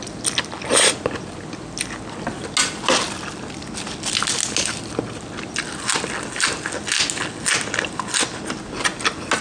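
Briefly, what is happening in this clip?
Close-miked eating: a person biting and chewing food.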